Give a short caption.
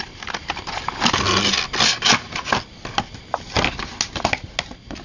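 Cardboard-and-plastic toy packaging being torn open and handled: repeated ripping of the cardboard and crinkling, clicking plastic blister trays.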